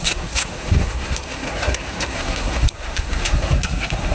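Close-up eating sounds: wet chewing and lip-smacking on soft stewed pork, heard as a run of short, sharp mouth clicks. Under them is a low rumble of wind on the microphone.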